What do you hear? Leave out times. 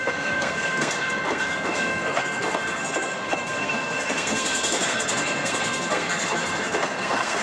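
A freight train of empty intermodal well cars rolling steadily past, its steel wheels clattering over the rail joints. Steady high-pitched ringing tones sound over the rumble throughout.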